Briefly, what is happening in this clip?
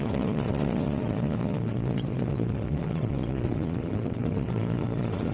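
ATV engine running steadily, a constant low hum with no breaks.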